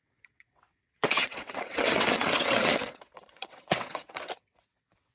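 Toy cars clattering: a loud rattle of small hard objects about a second in, lasting about two seconds, followed by several sharp knocks.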